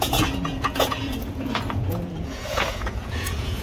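Plates and cutlery clinking on a table, several sharp separate clinks.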